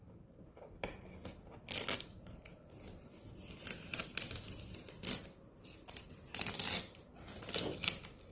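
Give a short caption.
Masking tape being peeled off the edges of rough watercolor paper.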